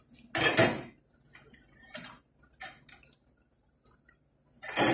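Metal clatter around a frying pan on a gas stove: two loud scraping knocks, about half a second in and near the end, with lighter knocks between. Faint sizzling of oil runs underneath as twisted dough sticks deep-fry.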